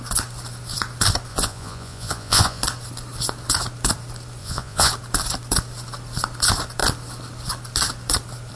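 Tarot deck being shuffled by hand: irregular sharp clicks and snaps of cards slipping against each other, several a second.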